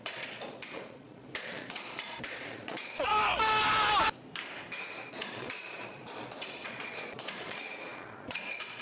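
Air hockey puck and mallets clacking on the table, a quick run of sharp hits and knocks off the rails. About three seconds in, a player lets out a loud yell that lasts about a second.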